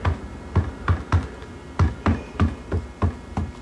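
Ink pad dabbed repeatedly against a rubber stamp to load it with ink, a faint soft tap about three times a second.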